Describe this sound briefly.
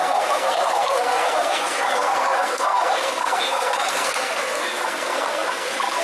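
A flock of feral rock pigeons cooing and scuffling as they feed and fight, played back at double speed: a dense, fast, continuous chatter.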